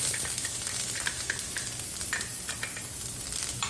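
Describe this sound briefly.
Minced ginger hitting hot oil in a stainless steel wok: a sizzle that starts suddenly a moment in and carries on steadily, with scattered light clicks and taps over it.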